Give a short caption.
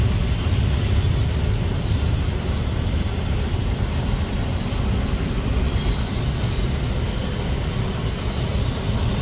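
Double-stack intermodal freight train's container well cars rolling past: a loud, steady rumble of steel wheels on rail.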